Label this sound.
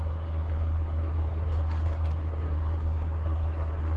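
electric mixer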